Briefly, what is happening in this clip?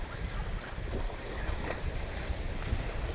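Wind buffeting the microphone in a loud, steady rumble, over waves washing against jetty rocks.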